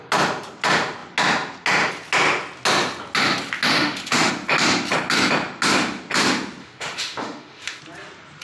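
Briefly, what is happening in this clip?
Steady hammering.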